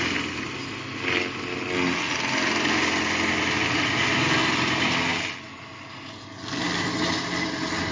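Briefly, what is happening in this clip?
Engine of a small tracked stump grinder running hard while its spinning cutting wheel grinds into a tree stump. The engine note sags under load now and then.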